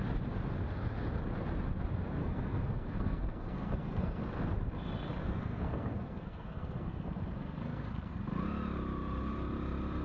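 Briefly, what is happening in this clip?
Motorcycle engine running as it is ridden along a highway, its note wavering with speed.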